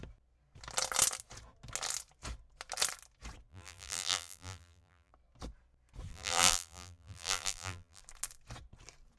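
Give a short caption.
Thick, glossy white slime being squeezed, pressed and folded by hand, giving off irregular sticky crackles, clicks and squelches in bursts with short quieter pauses between.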